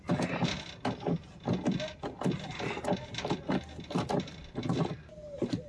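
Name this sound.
ratchet wrench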